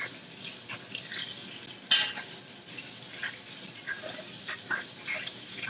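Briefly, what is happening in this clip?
Kitchen clatter at the stove: metal utensils clinking and tapping against pots and pans over a faint sizzle.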